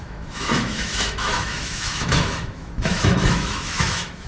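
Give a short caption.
Wide-tip paint marker scraping over a rough ledge in a string of short and long strokes as a graffiti tag is written. One sharp knock late on.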